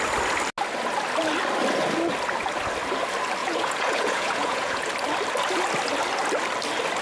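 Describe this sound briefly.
Shallow river water flowing and rushing over rocks.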